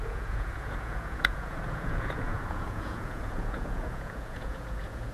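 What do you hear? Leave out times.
Bike tools and a mini pump being handled and packed into a small bag: light clicks and rustles.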